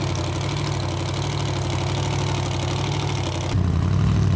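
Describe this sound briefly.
V8 engines of a Chrysler 300 SRT8 and a Jeep Grand Cherokee Trackhawk held at steady revs on the drag-strip start line.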